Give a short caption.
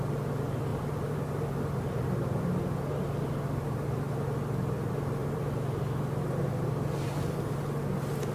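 A steady low hum runs throughout.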